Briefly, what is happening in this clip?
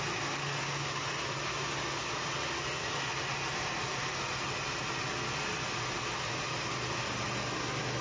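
Steady whir and hiss of a small motor blowing air, running without a break.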